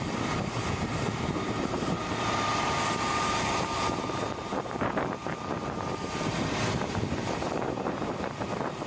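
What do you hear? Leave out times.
A 1999 International digger derrick truck's engine runs steadily, driving the Altec boom's hydraulics as the boom is moved.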